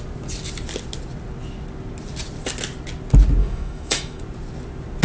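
Trading cards being handled and sorted on a table: mostly quiet, with a few soft knocks and clicks and a louder knock and rustle about four and a half seconds in.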